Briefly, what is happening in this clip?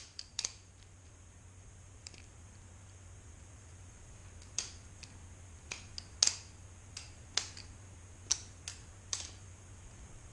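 Balisong (butterfly knife) being flipped by hand: its handles clack against each other and the blade in irregular sharp clicks, sometimes two or three in quick succession, with pauses between runs.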